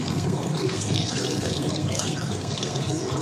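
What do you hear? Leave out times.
Eggplant slices sizzling as they shallow-fry in oil in a wok, a steady hiss.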